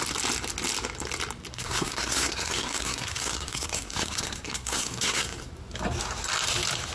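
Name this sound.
plastic bag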